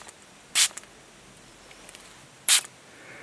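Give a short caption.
Hand-pumped water mister spray bottle squirting fine mist.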